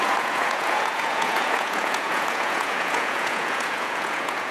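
Large audience applauding, with dense clapping that gradually dies down near the end.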